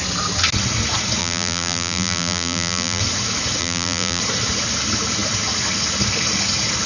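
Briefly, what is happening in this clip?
Flour-coated macaroni deep-frying in hot cooking oil: a steady, soft sizzle.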